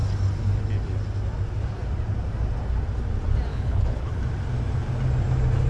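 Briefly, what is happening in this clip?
Engine drone and road noise of a moving vehicle, heard from on board.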